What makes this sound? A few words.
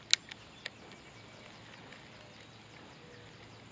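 ambience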